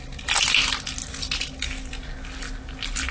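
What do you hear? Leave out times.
Stiff slime being kneaded and squeezed by hand with hand lotion worked into it to soften it, giving short wet squishing pops and clicks.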